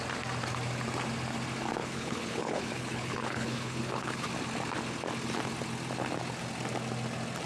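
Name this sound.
car engine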